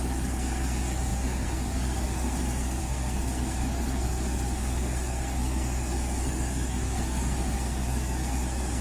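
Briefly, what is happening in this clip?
Standing diesel passenger train idling: a steady low engine hum that does not change.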